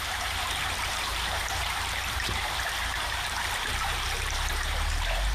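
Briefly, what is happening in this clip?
Creek water running steadily, a continuous rushing hiss.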